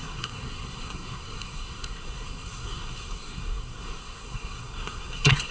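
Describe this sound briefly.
Skis hissing and scraping over snow on a downhill run, picked up close by a camera worn by the skier, with wind noise on the microphone. Several sharp knocks stand out through the run.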